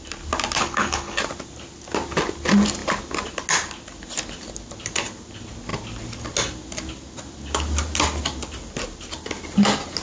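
Light handling of small items and their packaging: scattered soft clicks and taps with faint rustling.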